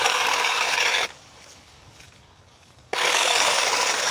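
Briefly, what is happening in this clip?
Cordless TOTAL lithium-ion hedge trimmer running and cutting through leafy bush stems, its reciprocating blades chattering.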